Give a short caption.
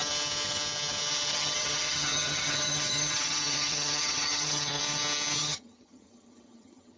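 AC TIG welding arc buzzing steadily as a sensor fitting is welded onto an aluminum intake pipe. There are two passes.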